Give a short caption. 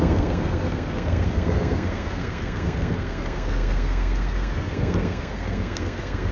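Torrential rain pouring steadily.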